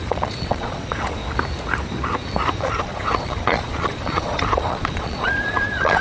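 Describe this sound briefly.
Mother dog licking a newborn puppy still in its birth sac: quiet, wet licking and smacking clicks, a few louder ones.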